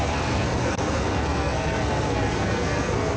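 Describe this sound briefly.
Steady machinery din of a steel rebar rolling mill running.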